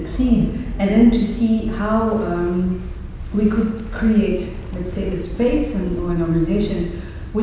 After-performance talk by the team of Ishyo Art Centre Kigali. Carole Karemera and her team of actors had come to Hamm for a week as guests of the Helios Children Theatre and the “hellwach” (bright-awake) 6th International Theatre Festival for young audiences.
With Carole Karemera, Michael Sengazi and Solange Umhire (Ishyo Art Centre), moderated by Birte Werner of the “Bundesakademie fur Kulturelle Bildung” (academy of cultural education); introduced by Michael Lurse (Helios Theater).
The entire talk is archived here: